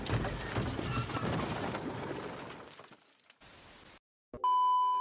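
Dense crackling, crunching noise that fades away over about three seconds, then a short burst of TV static hiss and a loud, steady test-pattern beep of the kind played with colour bars.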